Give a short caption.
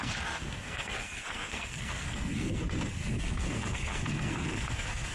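Mountain bike riding fast downhill over rocks and roots: tyres rolling over dirt and stones with a steady rumble, the bike rattling and knocking sharply over the bumps, and wind buffeting the microphone.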